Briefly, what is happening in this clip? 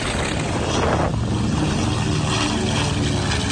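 Aircraft engines running loud on the ramp.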